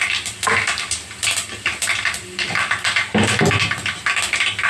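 Cumin, fennel and mustard seeds crackling in hot oil in a kadai as they are tempered: a run of irregular sharp ticks and pops, with one louder knock a little past three seconds in.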